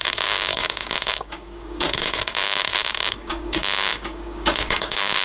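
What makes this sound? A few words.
MIG welder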